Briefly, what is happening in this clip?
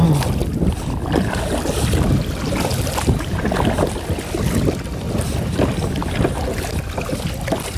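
Wind buffeting an action camera's microphone and water lapping against a kayak's hull, with irregular small knocks.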